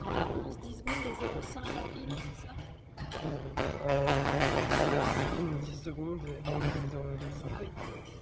paris, la ferme du buisson, studio, setup
setup of a performance at the studio of the la ferme du buisson - the clicking and programming of the light board, conversations and noises of the genie
international city scapes - social ambiences and topographic field recordings